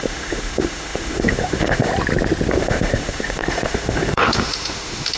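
Muffled underwater sound picked up by a submerged camera: low gurgling rumble with many irregular clicks and knocks, and one louder knock about four and a half seconds in.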